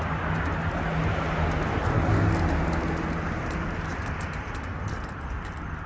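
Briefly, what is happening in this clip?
Road traffic on a street.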